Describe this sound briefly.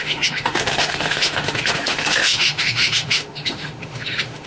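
Tarot cards being handled and laid out on a wooden table.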